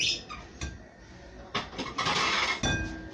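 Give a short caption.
Kitchen utensil clinking against a glass mixing bowl of marinade.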